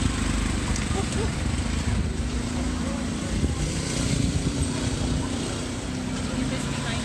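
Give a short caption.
Motorcycle engine of a three-wheeled mototaxi running as it pulls away and drives off down the street.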